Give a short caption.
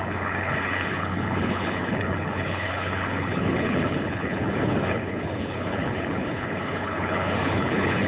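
Case IH 535 Quadtrac tractor's diesel engine running steadily under load while pulling a vertical tillage implement through the soil, growing gradually louder as the tractor approaches.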